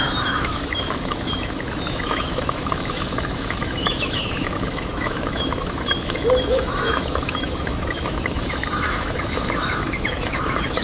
outside Nottington Church mid day early spring
Dorset, UK, 27 February 2011